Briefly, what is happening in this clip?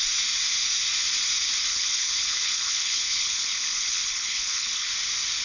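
Steady, high-pitched insect chorus of several shrill drones layered at different pitches, droning on without a break.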